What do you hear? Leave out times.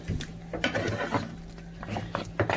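A spoon stirring and turning chunky cow-foot pieces in thick sauce in a metal pot, giving irregular wet squelches and short knocks and scrapes against the pot.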